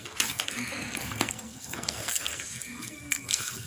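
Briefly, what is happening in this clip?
A metal spoon scraping and clicking against a ceramic plate as dry beaten rice and meat are scooped up, in scattered sharp clinks over a light crackly rustle.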